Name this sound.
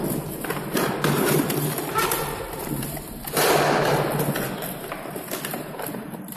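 water purifier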